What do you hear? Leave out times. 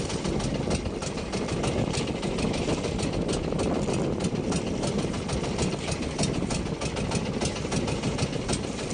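Outrigger fishing boat's engine running steadily with an even, fast pulse.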